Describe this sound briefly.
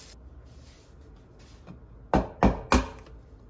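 Kitchen cooking sounds: a spatula scraping and tapping against a pan and bowl.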